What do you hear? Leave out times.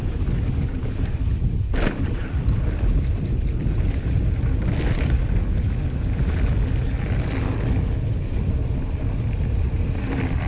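Mountain bike rolling down a dirt and rock trail: a steady wind rumble on the microphone over tyres on dirt and rock.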